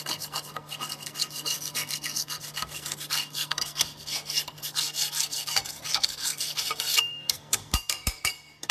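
A metal file rasping back and forth in a bolt hole of a rusty steel mixer-wagon knife, in rapid irregular strokes that clean out the hole, over a steady low hum. There are a couple of low knocks about seven and a half seconds in.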